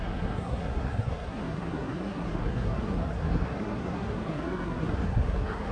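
Wind buffeting a GoPro's microphone, a steady low rumble and hiss over street background noise, with no distinct sound standing out.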